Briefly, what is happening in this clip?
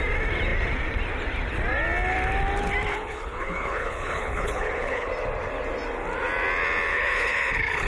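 Seabirds calling at a nesting colony in three stretches.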